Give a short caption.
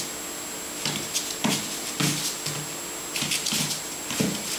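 A West Highland white terrier puppy's paws thudding and tapping on a laminate floor as she hops and pounces.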